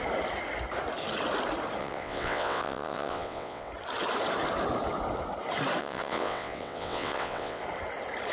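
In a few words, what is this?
sea waves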